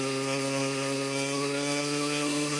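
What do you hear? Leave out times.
Portable fire pump's engine running at full throttle, pushing water through the attack hoses.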